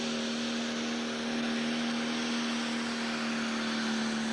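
Pulling tractor's diesel engine running flat out under full load as it drags the weight sled, holding a steady pitch.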